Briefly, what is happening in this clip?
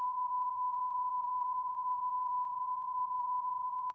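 Broadcast test tone: one steady, high, pure beep played under a 'technical difficulties, please stand by' card, signalling that the programme is off the air.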